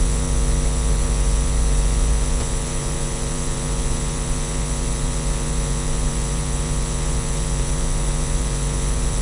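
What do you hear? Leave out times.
Steady electrical mains hum: a low, unchanging drone with a stack of even overtones.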